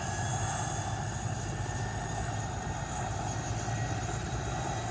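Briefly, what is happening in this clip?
Mil Mi-8 helicopter running up on the ground before take-off.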